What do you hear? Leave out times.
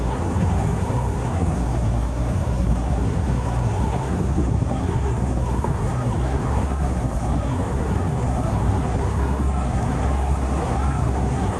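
Saen Saep canal express boat's engine running loudly and steadily, a deep rumble heard from on board with the rush of the ride under it.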